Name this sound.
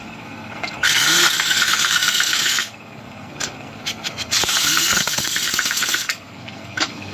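impact wrench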